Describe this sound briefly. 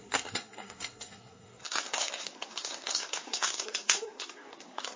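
Clear plastic zip-lock bag crinkling and crackling as hands squeeze it and pull its seal open, with many irregular small clicks.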